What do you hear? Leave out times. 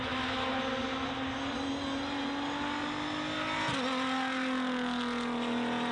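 Toyota GR DKR Hilux's 3.5-litre twin-turbo V6 at full throttle, its revs climbing and dropping back through several gear changes as the truck accelerates past.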